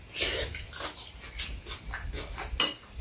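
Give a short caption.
Metal spoons clinking and scraping against a stainless-steel serving bowl and tray during a meal, with sharp clinks scattered throughout.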